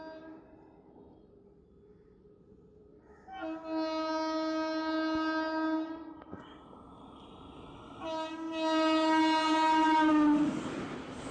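Electric locomotive's air horn: a blast trailing off at the start, then two long blasts of about two and a half seconds each, the last one dipping in pitch near its end as the locomotive passes close by. Then the noise of the express train's locomotive and coaches rolling past.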